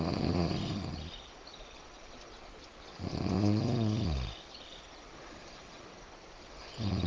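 A man snoring in his sleep: three low snores, each about a second long, coming every three to four seconds.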